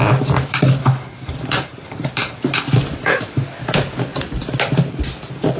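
Plastic LEGO Technic parts clicking and knocking as they are handled and pressed together on a tabletop: irregular sharp clicks, about one or two a second.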